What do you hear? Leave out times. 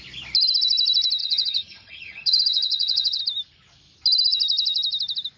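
Asian pied starling (jalak suren) singing hard.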